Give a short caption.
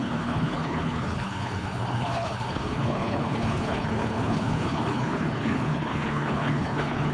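Speedboat under way: its engines running with a steady low drone, and water and wind rushing past the hull.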